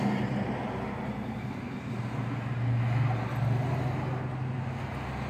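Low, steady motor-vehicle engine hum that swells about three seconds in and then eases off.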